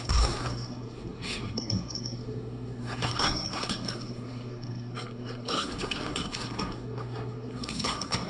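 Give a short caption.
Scattered clicks, taps and scrapes of a cat's claws pawing at a stainless steel cupholder.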